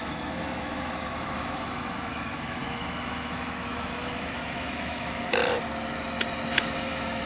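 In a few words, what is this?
steam whistle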